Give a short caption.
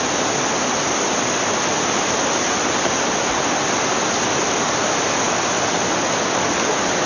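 Canyon stream rushing over rocks and a small waterfall: a steady, even rush of water, with a constant high hiss on top.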